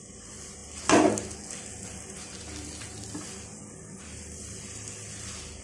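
Silicone spatula stirring and pressing a thick khir (milk-solids) dough in a nonstick pan over heat, with a faint steady sizzle; one louder scrape about half a second in.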